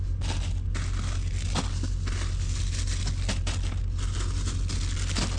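Plastic-wrapped bags of radishes crinkling and rustling as they are gathered up by hand and dropped into plastic crates, with a few sharp knocks, over a steady low hum.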